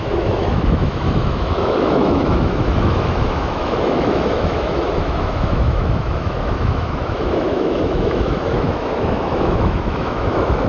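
Surf washing and breaking over a rocky shore, swelling and easing every few seconds, with wind buffeting the microphone.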